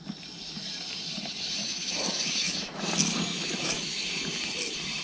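A spinning reel being cranked to bring in a hooked fish, making a steady whirring hiss with a few short clicks. It builds and grows louder after the first second.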